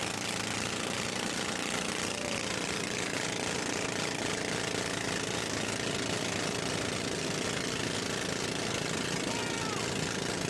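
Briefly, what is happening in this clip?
Motorized bangka outrigger boat's engine running flat out, a steady rapid hammering beat, with water and wind rushing past the hull.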